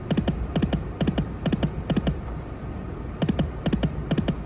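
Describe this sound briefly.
Dragon Train video slot machine's reels spinning and landing, each reel stop giving a short click, in quick runs that repeat several times on losing spins.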